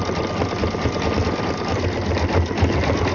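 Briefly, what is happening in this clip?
Embroidery machine stitching steadily, its needle making a fast, even rattle.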